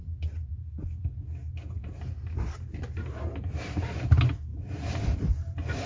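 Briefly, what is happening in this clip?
Handling noise: a model car's display base set on a display turntable and the turntable turned by hand.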